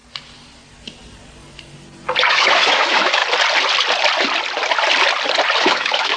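Water sloshing and splashing in a bathtub as a hand swishes through it, starting suddenly about two seconds in. Before that, a few faint soft footstep taps.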